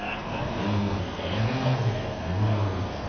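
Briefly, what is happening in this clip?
Lexus LC's engine running as the car creeps forward.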